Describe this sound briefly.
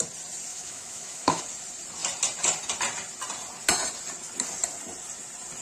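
Metal ladle stirring and scraping in an aluminium pressure cooker, knocking against the pot in irregular clatters. Under it runs a steady sizzle of tomatoes frying with potatoes in oil.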